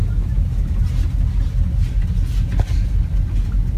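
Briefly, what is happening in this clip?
Boat's engines heard on board as a steady low rumble.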